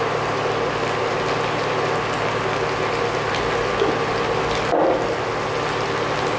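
Stir-fry sizzling steadily in a frying pan on an induction cooktop as seasoning is shaken in. Two light knocks about three and a half and four and a half seconds in.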